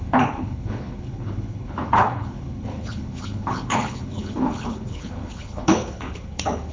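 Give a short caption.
Scattered light knocks and clatters of small hard objects being handled, irregularly spaced, over a low steady hum.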